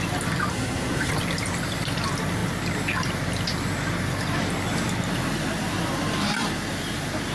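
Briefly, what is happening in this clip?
Hands washing and scrubbing a slab of raw pork belly in an aluminium basin of water: sloshing and trickling water with scattered small clicks and scrapes against the metal.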